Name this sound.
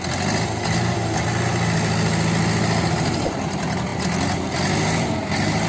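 backhoe engine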